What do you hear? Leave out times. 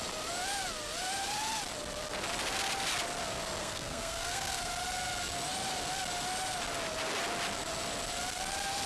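FPV racing quadcopter's electric motors and propellers whining from the onboard camera, with wind rush. The whine's pitch swings up and down with the throttle.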